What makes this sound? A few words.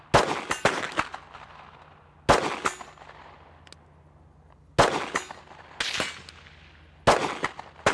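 pistol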